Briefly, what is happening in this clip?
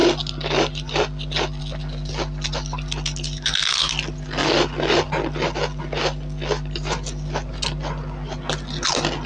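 Close-miked crunching and chewing of crisp, fish-shaped fried snacks.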